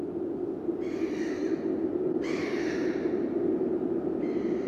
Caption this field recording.
Über uns rollen die Strassenbahnen. Eine Kinderschar kommt vorbei. 1987